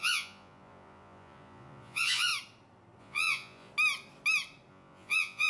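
Rubber squeaky dog toy squeezed over and over, giving short squeaks that rise and fall in pitch, mostly in quick pairs. About a dozen squeaks, with a pause of a second and a half after the first pair.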